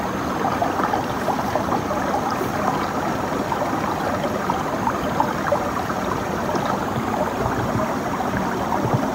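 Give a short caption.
Shallow stream trickling and burbling steadily over rocks.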